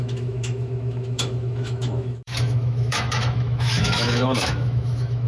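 Metal parts inside a Vendo 721 can vending machine's steel columns clinking and knocking as the column spacers are handled. A few sharp metallic clicks, the loudest near the end, sound over a steady low hum.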